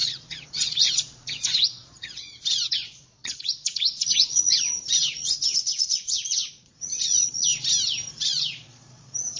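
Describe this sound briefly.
Bar-winged prinia (ciblek) singing.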